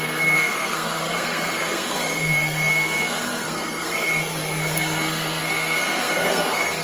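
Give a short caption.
Royal commercial upright vacuum running on carpet as it is pushed back and forth: a steady motor whine.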